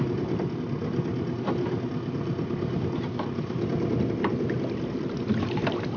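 Small boat's outboard motor idling steadily, with a few faint clicks and knocks over it.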